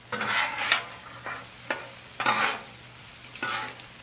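Metal spatula scraping across the steel cooktop of a Royal Gourmet gas griddle, turning small scallops that sizzle in butter; four scraping strokes about a second apart.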